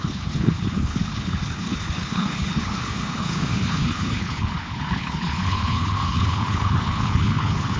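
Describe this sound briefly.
Platzer Kiebitz homebuilt biplane's piston engine and propeller running at low, idle-like power while taxiing, the steady hum growing louder as the plane comes closer.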